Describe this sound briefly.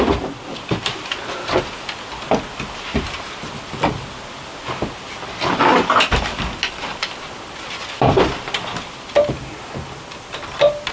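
Wooden snowshoe frames knocking against a log wall as they are hung, among scattered handling knocks.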